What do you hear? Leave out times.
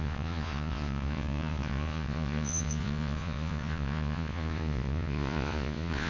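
CFMoto X8 ATV's V-twin engine running under way on a forest trail, its pitch rising and falling with the throttle.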